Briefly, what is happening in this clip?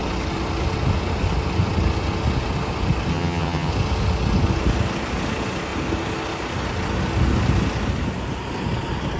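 A New Holland combine harvester running steadily at work, giving a continuous low mechanical rumble.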